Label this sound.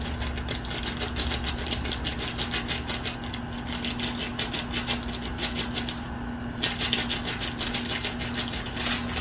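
scratching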